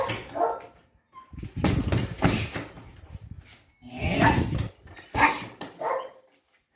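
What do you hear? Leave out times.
A dog barking in repeated bursts with short pauses between them, over the thuds of punches landing on a heavy punch bag.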